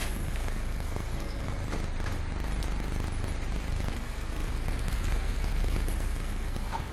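Steady low rumble with scattered light clicks and knocks, typical of a battery-powered rail transfer cart running along its track.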